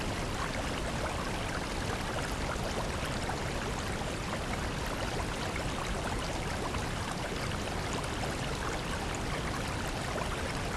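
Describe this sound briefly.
Steady, even rushing noise, like flowing water or white noise, unchanging throughout. It is the masking background track of a subliminal audio.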